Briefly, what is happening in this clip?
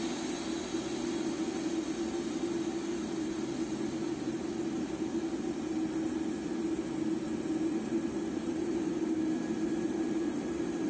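Boeing 747-8 freighter's four jet engines running at taxi power: a steady jet noise with a held hum under it.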